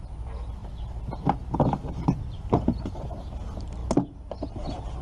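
Hard plastic engine-bay cover and its clips being handled and pulled loose: about seven sharp, irregular clicks and knocks over a steady low rumble.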